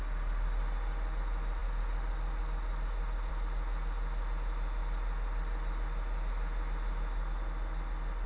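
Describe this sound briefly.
Truck diesel engine idling steadily, most likely the crane truck's engine running to power the boom that lowers the new engine into the log stacker.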